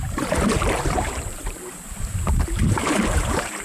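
Canoe paddle strokes splashing in the water, with wind rumbling on the microphone.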